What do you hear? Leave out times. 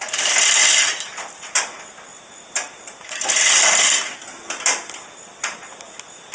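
Manual chain hoist being hand-pulled to lift a truck cab.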